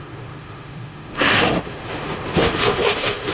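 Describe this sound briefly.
Paper and cardboard rustling as an LP's printed inner sleeve and album jacket are handled.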